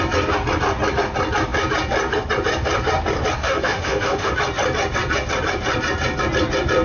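Rapid, even back-and-forth scraping, about six strokes a second, kept up steadily.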